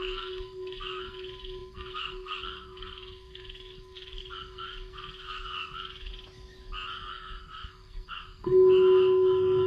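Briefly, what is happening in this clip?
A chorus of frogs croaking in rapid pulses throughout.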